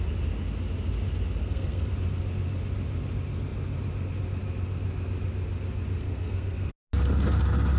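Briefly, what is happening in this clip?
Diesel locomotive running.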